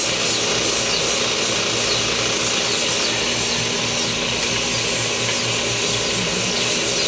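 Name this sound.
grinding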